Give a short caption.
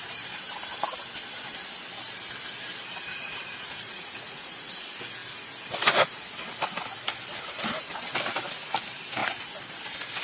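Wood cooking fire with a green bamboo tube set over the embers: a steady high hiss with scattered crackles and clicks.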